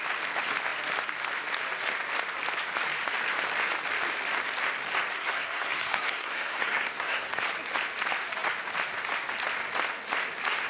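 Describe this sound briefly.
Theatre audience applauding steadily, a dense clapping of many hands.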